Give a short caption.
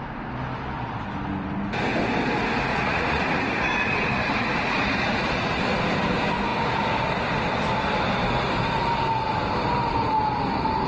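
Adelaide Bombardier Flexity Classic trams running at a platform.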